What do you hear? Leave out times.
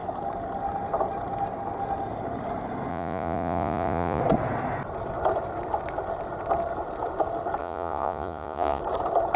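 Steady rushing of wind and tyre noise from riding a bicycle, with scattered light clicks.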